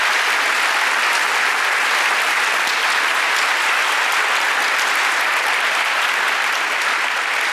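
Audience applauding: steady, dense clapping that eases off slightly near the end.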